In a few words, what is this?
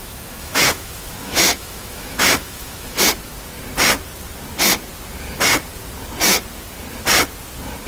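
breathing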